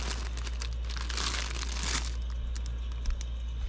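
Plastic bags and packaging crinkling and rustling as a hand pushes through items on a wire shelf, loudest from about one to two seconds in, over a steady low hum.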